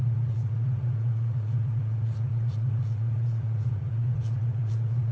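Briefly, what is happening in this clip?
A steady low hum that stays the same throughout, with faint scattered light ticks from a watercolour brush working on paper.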